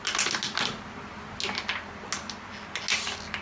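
Clear plastic water bottle crackling and crinkling in the hand in irregular bursts as the water is gulped down in one go.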